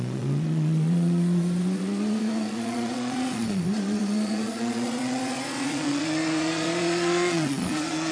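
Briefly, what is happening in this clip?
2014 Yamaha R6 inline-four sportbike engine, breathing through a Two Brothers S1R slip-on exhaust, pulling hard on a chassis dyno. The revs climb from low.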